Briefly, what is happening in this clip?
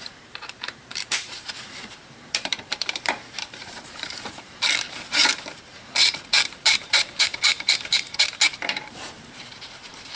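Ratchet wrench clicking as it loosens the distributor's mounting bolts on a Honda D16Y8 engine.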